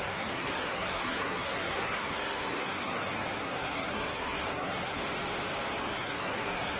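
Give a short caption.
Steady, loud rushing hiss of airflow and motor noise from the onboard camera microphone of a Multiplex Xeno flying wing in flight. A faint whine from the motor and propeller drifts slightly in pitch beneath the hiss.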